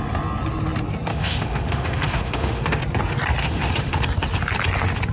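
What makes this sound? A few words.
footsteps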